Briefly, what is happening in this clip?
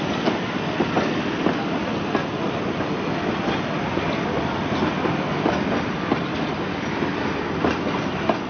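Queensland Railways C17-class steam locomotive 974 on the move.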